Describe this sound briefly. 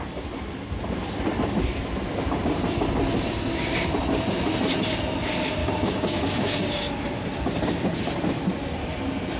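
A Sydney Trains Waratah double-deck electric train passing close by. Its wheels clatter over the pointwork and squeal in high bursts several times, over a faint electric whine that falls slowly in pitch.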